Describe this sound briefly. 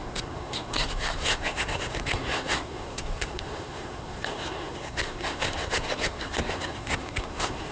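A knife blade shaving thin curls off a split stick of kindling to make a feather stick.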